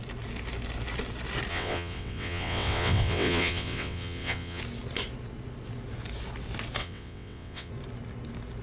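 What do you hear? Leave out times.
Disposable gloves being handled and pulled onto the hands, crinkling and rustling, with a few sharp clicks and snaps along the way.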